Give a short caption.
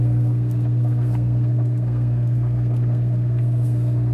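A steady low hum, with scattered light clinks of a metal ladle against a cooking pot of pork-bone and cabbage soup.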